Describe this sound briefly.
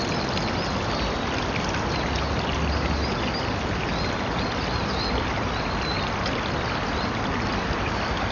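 Steady rushing of running water.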